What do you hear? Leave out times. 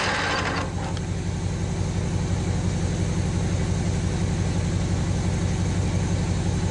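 Chrysler industrial 218 flathead six running steadily, just fired up for the first time after sitting for decades.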